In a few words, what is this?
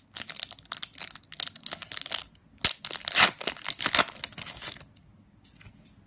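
booster pack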